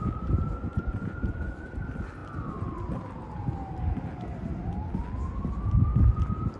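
Emergency vehicle siren wailing: a single tone that slowly rises, falls over a couple of seconds, and rises again near the end, over low rumbling street noise.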